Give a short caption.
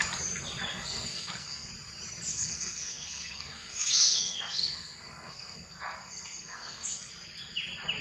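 Forest ambience: a steady high insect drone.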